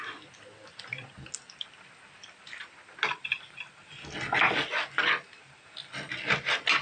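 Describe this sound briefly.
Kitchen knife slicing raw liver and striking a plastic cutting board.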